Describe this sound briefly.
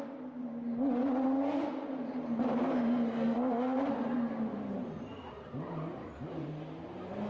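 Porsche 911 GT3 rally car's flat-six engine at full throttle through the gears, its pitch climbing and dropping with each shift and lift.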